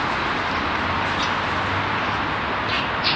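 A few short, harsh Eurasian magpie calls: one about a second in, then three close together near the end. Under them is a steady background rush.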